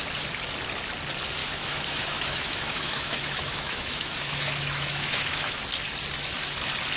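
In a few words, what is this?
stream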